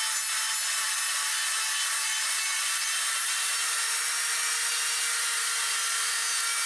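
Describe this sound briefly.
Handheld electric rotary grinder running continuously at a steady whine, its bit grinding into the wood of a ficus trunk to round off and smooth a trunk-chop wound.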